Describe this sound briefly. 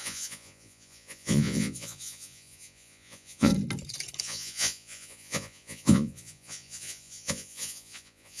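Small fire in a wood stove crackling faintly as an instant fire-starter cup and split kindling catch, with a few dull thumps at irregular intervals.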